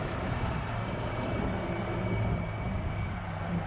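Road traffic noise dominated by a heavy semi truck's diesel engine running close by, a steady low hum over tyre noise.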